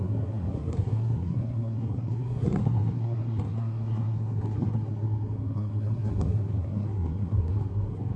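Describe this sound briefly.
Cummins ISL9 diesel engine of a 2010 NABI 416.15 transit bus, heard from on board as the bus drives, a steady low drone with occasional clicks and rattles.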